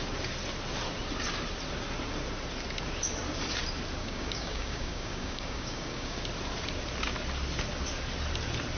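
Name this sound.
outdoor ambience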